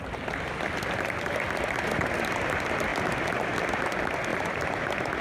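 Audience applause, many people clapping; it builds up about a second in and keeps going.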